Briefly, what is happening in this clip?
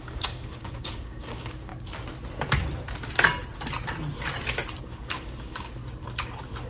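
Irregular small clicks and smacks of someone eating close to the microphone: chewing, with a knife and fork against a plate.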